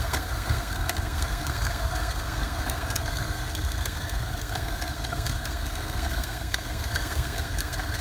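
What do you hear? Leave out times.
Indoor fountain fireworks spraying sparks.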